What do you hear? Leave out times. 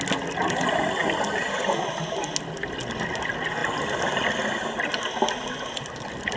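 Underwater sound through a waterproof camera housing: gurgling and rushing of scuba exhaust bubbles, swelling and fading, with a few sharp clicks.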